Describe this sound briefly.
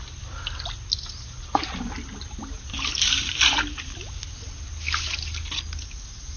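Hand paddle dipping and pulling through still canal water from a small boat.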